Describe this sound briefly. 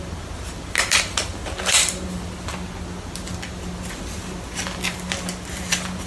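Hair rollers being pulled out of hair: faint brief rustles and clicks.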